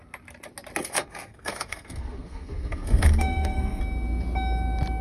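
Keys jingling and clicking in the ignition of a U-Haul moving truck, then the engine cranks and starts about two and a half seconds in and settles into a steady idle. A steady dashboard warning tone sounds over the idle, breaking off briefly once.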